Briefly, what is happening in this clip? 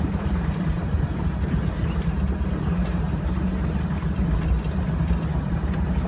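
Boat engine running steadily at slow trolling speed, a low, even hum.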